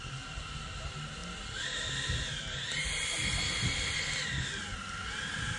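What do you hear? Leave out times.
Twin electric ducted fans of a scale F-14 RC jet whining as it taxis.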